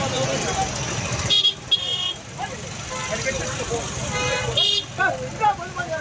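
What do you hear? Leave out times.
Outdoor street crowd.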